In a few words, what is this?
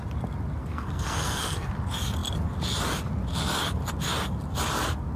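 grooming block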